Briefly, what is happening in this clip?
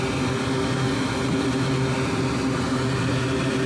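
Steady whirring hum of a running electric fan, even in level, with a low droning tone under it.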